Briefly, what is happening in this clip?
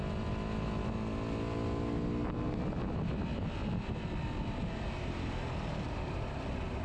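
125cc motorcycle engine running under way, with wind rushing over the action camera's microphone.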